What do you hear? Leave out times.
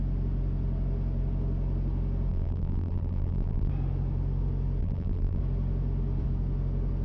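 Steady low machine hum at a diesel pump while a plastic jerry can is filled from the nozzle.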